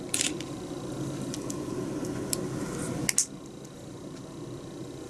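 Small plastic model-kit parts clicking as they are handled and pressed together, a few light clicks with a louder sharp click a little past halfway.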